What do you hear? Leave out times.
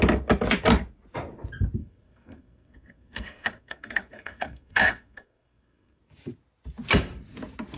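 Irregular clicks, knocks and rattles of metal and polymer parts as a Century Arms Draco NAk9X AK-pattern 9mm pistol is handled and its furniture fitted. The sounds come in short flurries with quiet gaps between them.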